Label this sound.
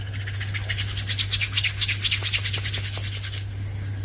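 massage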